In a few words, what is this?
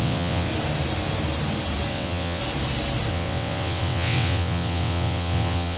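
noise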